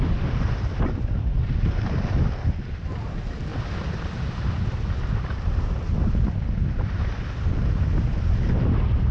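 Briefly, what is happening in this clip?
Wind buffeting the microphone of a camera carried by a moving skier, over the continuous hiss and scrape of skis sliding and carving on packed snow; the rumble rises and falls with speed.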